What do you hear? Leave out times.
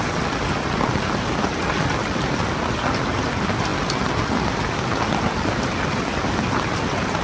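Rain falling steadily as a dense, even hiss.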